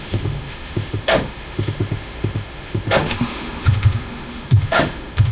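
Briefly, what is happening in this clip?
Typing on a computer keyboard: irregular quick key taps entering numbers into a calculator emulator, with a few sharper, louder key clicks spread through.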